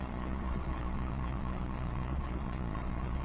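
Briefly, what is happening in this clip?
Truck-mounted crane's engine idling steadily, a low, even hum.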